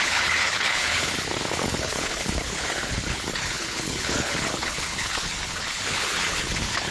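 Wind buffeting the microphone of a downhill skier's camera, uneven and gusty, over the steady hiss of skis sliding on groomed snow.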